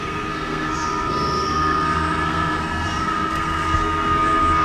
Sound effects > Other mechanisms, engines, machines
250629 Albi advertisement Billboard - Sound exploration MKE600
Subject : Exploring the different recording angles of a billboard. Date YMD : 2025 June 29 Sunday Morning (07h30-08h30) Location : Albi 81000 Tarn Occitanie France. Sennheiser MKE600 with stock windcover P48, no filter. Weather : Sunny no wind/cloud. Processing : Trimmed in Audacity. Notes : There’s “Pause Guitare” being installed. So you may hear construction work in the background. Tips : With the handheld nature of it all. You may want to add a HPF even if only 30-40hz.
Shotgun-mic, Outdoor, Sunday, Tarn, Occitanie, billboard, Early-morning, fan, MKE600, Sound-exploration, Hypercardioid, France, Morning, Albi, bill-board, 2025, June, 81000, City